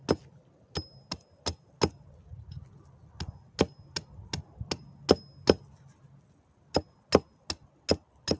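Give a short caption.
Small hatchet splitting a thin branch.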